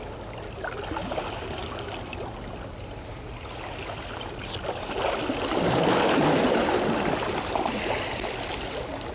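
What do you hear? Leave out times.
Seawater washing and sloshing against the rocks of a stone seawall.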